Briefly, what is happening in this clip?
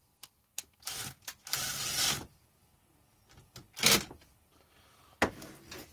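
Cordless drill-driver running in several short bursts.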